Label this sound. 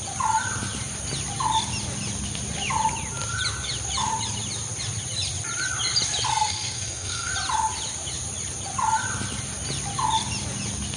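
bird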